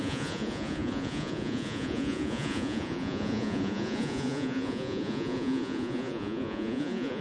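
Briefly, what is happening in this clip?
Off-road dirt bike engine being ridden hard, revving up and down as the throttle opens and closes.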